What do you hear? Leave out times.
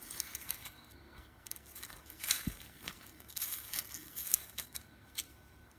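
Small hand trowel scraping and digging through loose, lumpy garden soil: a faint, irregular string of scratches and crunches.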